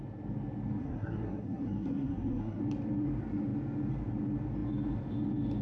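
A steady, low mechanical rumble, growing a little louder near the end, with a single faint click about three seconds in.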